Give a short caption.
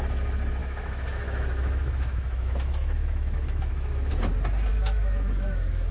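Off-road vehicle's engine running at low revs as it crawls slowly over slickrock, with a steady deep rumble. A few sharp clicks come through along the way.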